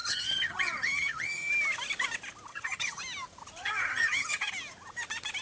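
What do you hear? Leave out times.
Young voices squealing, shrieking and laughing in excitement, many high-pitched cries rising and falling and overlapping.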